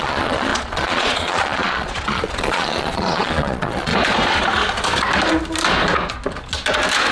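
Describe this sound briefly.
Old wooden boathouse boards cracking, splintering and scraping as a winch cable drags the wall apart, a dense run of cracks and knocks over a steady low rumble.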